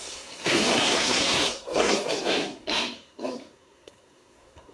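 A few bursts of rustling, hissing noise: the first and loudest lasts about a second, then shorter ones follow and die away after about three and a half seconds.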